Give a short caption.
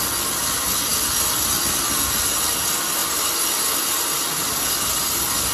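Band sawmill blade cutting lengthwise through a hard old coconut-palm beam as the log carriage runs on its rails, a steady, even hiss.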